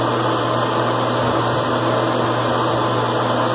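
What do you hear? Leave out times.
Steady low hum with an even hiss, like a running fan or mains hum, with a few faint scrapes of a straight razor cutting lathered stubble.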